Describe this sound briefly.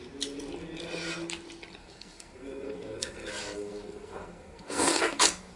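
Close-up wet eating sounds of fufu and soup eaten by hand: mouth smacks, squelches and chewing in quick irregular clicks.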